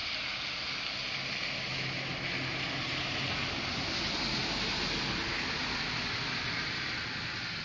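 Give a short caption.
Small birds chirping in short, separate calls.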